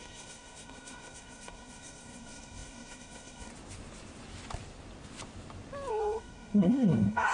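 Domestic cat meowing twice near the end: a short falling meow, then a longer drawn-out meow. Before that there is only faint rustling.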